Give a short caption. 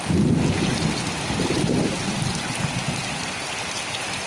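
Steady rain falling.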